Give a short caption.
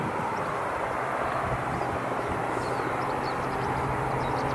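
BAE Hawk T1 jet engines running as the jets taxi: a steady distant rumble and hiss.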